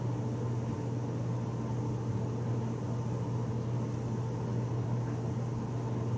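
A steady low hum over an even whirring noise, unchanging throughout.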